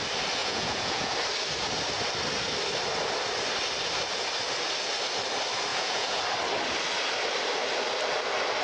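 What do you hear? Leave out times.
Passenger train hauled by a ChS7 electric locomotive passing close by.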